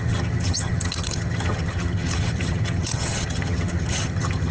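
Small rubber vacuum hose being worked off a plastic check-valve fitting: scattered small scrapes and clicks, with a sharp click about a second in and another about three seconds in, over a steady low hum.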